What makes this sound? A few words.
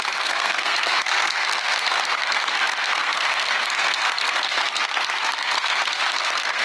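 applause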